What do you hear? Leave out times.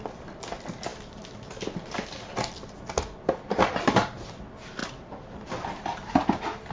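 Trading-card packs and their cardboard box being handled, with irregular taps, clicks and knocks.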